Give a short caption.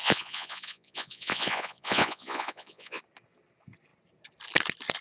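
Foil wrappers of baseball-card packs crinkling and tearing as packs are opened, along with cards being flicked through by hand. The rustling comes in two spells.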